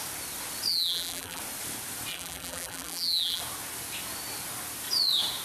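A bird calling: a short, high note falling in pitch, repeated three times at about two-second intervals.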